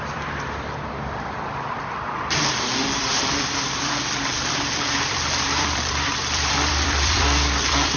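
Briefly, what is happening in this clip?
Gas pressure washer running steadily while its high-pressure jet blasts into loose soil with a loud hiss.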